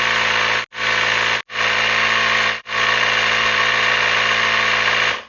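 Handheld cordless electric tyre inflator running with a steady buzz as it pumps air into a fat e-bike tyre set to about 27.5 psi. It cuts out for a split second several times and stops near the end.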